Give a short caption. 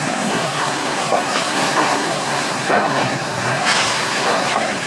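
Steel ship hull ploughing up onto a gravel beach: a steady rushing, grinding noise with scattered sharp cracks and creaks.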